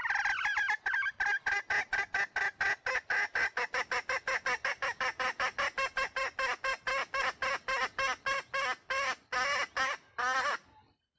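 Female junglefowl in breeding condition calling for a cock: a longer opening call, then a fast, even run of short cackling notes, about five a second, that stops abruptly near the end.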